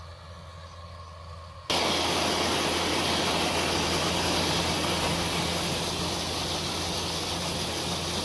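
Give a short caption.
Rice combine harvester running as it cuts the crop: a steady engine and threshing drone with a constant low hum.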